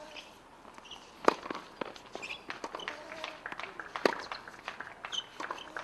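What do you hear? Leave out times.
Tennis ball being struck by rackets on a hard court.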